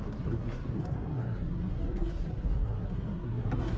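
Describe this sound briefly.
Supermarket ambience: a steady low hum, like open refrigerated display cases, under indistinct background voices and occasional clicks and clatter.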